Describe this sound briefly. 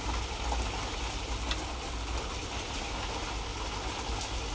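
Light rain falling steadily, a dense patter of drops over a low rumble.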